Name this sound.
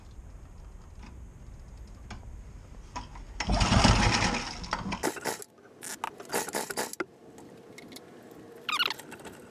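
pull-start engine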